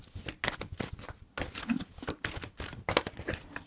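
A deck of tarot cards being shuffled by hand: a fast, irregular run of soft card clicks and rustles.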